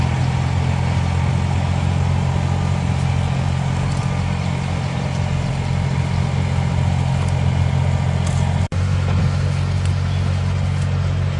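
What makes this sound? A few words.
engine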